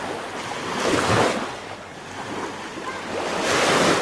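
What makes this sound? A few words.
waves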